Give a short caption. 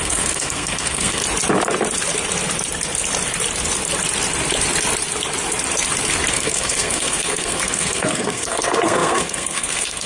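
Steady rush of running water and rain over wet concrete, with a few light knocks as rubber toy animals are picked up and set down.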